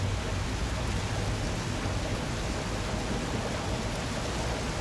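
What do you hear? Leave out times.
Ambulance siren wailing in slow sweeps that rise and fall, over steady rain.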